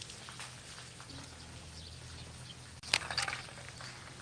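Hands working in a small steel bowl of water, with soft wet handling sounds and one sharp clink a little over two and a half seconds in, over a steady low hum.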